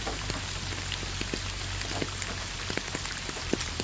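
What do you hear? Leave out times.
Steady rain: a constant hiss with many individual drops landing as scattered sharp ticks, over a low steady rumble.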